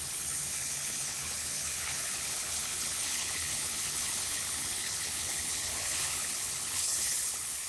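Chicken leg pieces frying with a steady sizzle, and a short bit of voice near the end.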